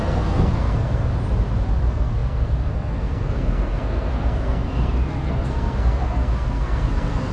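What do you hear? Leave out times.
Car driving slowly along a wet city street: a steady low rumble of engine and road, with tyre noise on the wet asphalt.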